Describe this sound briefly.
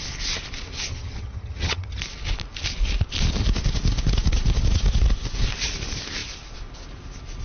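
Hands in clear plastic gloves rubbing and crinkling close to a microphone: a continuous dense crackle of many small clicks and rustles, swelling and easing.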